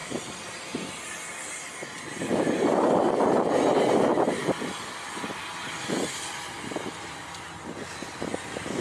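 Canadian Pacific GE ES44AC diesel locomotive leading a freight train as it approaches, its engine and the train's running noise heard. The sound swells loudest from about two to four seconds in, then settles to a lower, steady rumble as the lead unit comes into view near the end.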